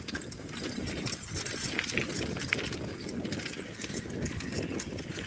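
Bicycle rattling as it rolls over a rough lane: a steady low rumble with many small clicks and knocks, with wind and handling noise on the microphone.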